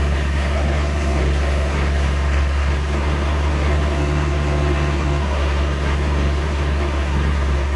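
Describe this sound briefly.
Skid-steer loader's engine running steadily close by while its bucket tips out a load of gravel.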